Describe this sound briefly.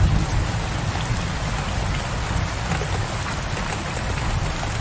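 Steady light rain falling and pattering on surfaces.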